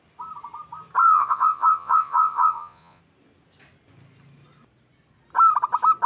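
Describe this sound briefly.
Zebra dove (perkutut) singing: phrases of rapid staccato cooing notes, repeated again and again with short pauses between them.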